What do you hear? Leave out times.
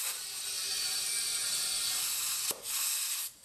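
Compressed air from a shop air hose rushing into a tubeless go-kart tire through the valve to seat its bead.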